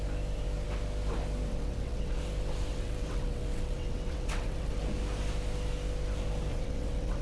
Morning walking meditation (Kinh Hanh) for a group of practitioners at New Barn Field Centre in Dorset. This upload captures the movement from sitting meditation to walking meditation and back. The sounds of the bells, practitioners and rustling of clothing are underpinned by the buzz of four electric heaters overhead, the ticking of a clock behind and sounds of planes and birds outside. (Sennheiser 8020s either side of a Jecklin Disk on a SD MixPre6)
1 October 2017, 07:25